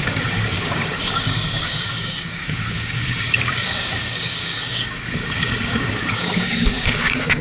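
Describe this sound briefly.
Scuba breathing through a regulator underwater.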